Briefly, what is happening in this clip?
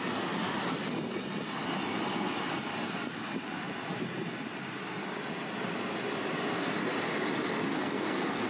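A long freight train of sliding-hood steel-coil wagons (Shimmns type) rolling past close by, its wheels running continuously over the rails.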